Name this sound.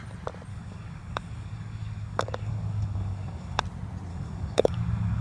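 golf putt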